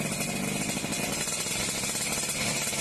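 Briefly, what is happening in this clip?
Yamaha RX-King two-stroke single-cylinder engine running through aftermarket YKJ racing exhausts. A rev falls back to a steady idle.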